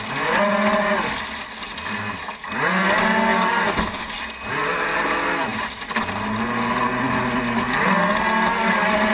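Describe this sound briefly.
Onboard sound of an RC speedboat's twin Graupner Speed 600 electric motors whining. The pitch rises and falls in about four throttle surges.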